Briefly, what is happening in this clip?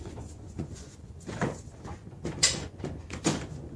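Irregular knocks, clicks and scrapes as an old power steering high-pressure line, metal tubing joined to rubber hose, is pulled and worked up out of an engine bay, bumping against the surrounding parts.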